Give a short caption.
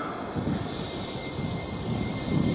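Keikyu 1500 series electric train pulling away from the platform.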